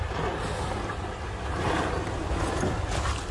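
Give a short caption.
Jeep Gladiator pickup wading through a shallow creek crossing, water sloshing and splashing around its tyres over a steady low rumble, the splashing swelling a few times.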